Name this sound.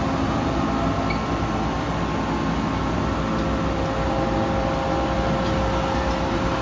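CNC lathe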